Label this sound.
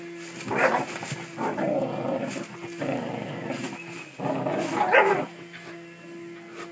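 dog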